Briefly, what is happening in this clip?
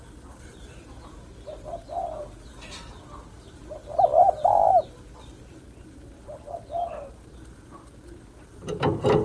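Female spotted dove cooing.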